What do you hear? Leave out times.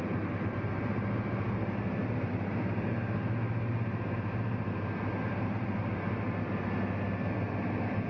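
A sightseeing boat under way: its engine runs at a steady cruising drone, mixed with the rush of water churned up in its wake.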